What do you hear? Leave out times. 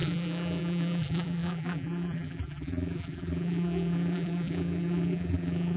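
Sport quad's single-cylinder engine under hard throttle, revving up and down repeatedly.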